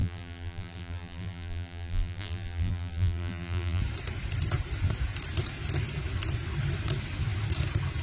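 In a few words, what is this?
knife chopping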